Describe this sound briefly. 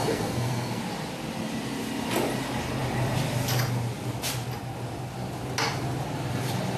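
Hand tools and diesel injection pump parts knocking and clinking on a steel workbench during disassembly.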